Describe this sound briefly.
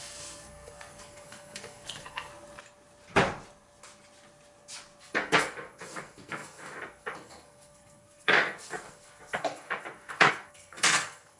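Metal spoon and metal chopsticks clinking against ceramic plates and the table as they are set down, picked up and used to pick at kimchi: a string of sharp clicks spread out irregularly.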